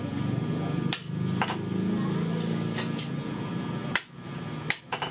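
Hammer blows on a red-hot leaf-spring steel axe-head on an anvil: about half a dozen sharp strikes at uneven intervals, over a steady low drone.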